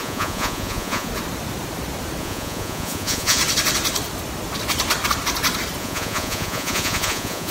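Paintbrush bristles scrubbing acrylic paint onto a stretched canvas: faint scratchy strokes that come in several short bursts.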